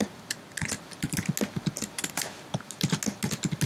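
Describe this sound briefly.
Computer keyboard typing: irregular keystroke clicks in quick runs.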